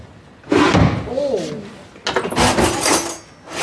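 A door bangs shut about a second in. Then come a couple of seconds of clattering as kitchen cupboards and drawers are rummaged through, and another bang at the very end.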